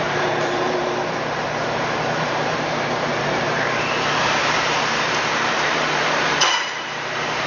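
Forrest Model 480 horizontal bandsaw running with a steady hum and hiss. About six and a half seconds in comes a single sharp metallic clank that rings briefly, and the hum dips for a moment after it.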